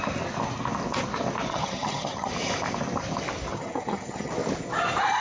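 A pot of soup at a rolling boil, bubbling with a patter of small irregular ticks. About four and a half seconds in, a rooster crows loudly over it, the loudest sound here.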